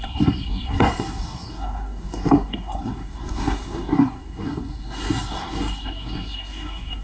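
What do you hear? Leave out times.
Biting into and chewing baked clay cookies made from yellow sandy clay.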